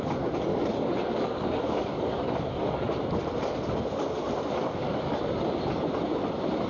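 Railway passenger car rolling along the track, heard from aboard: a steady rumble of the wheels on the rails with irregular clicks over the rail joints.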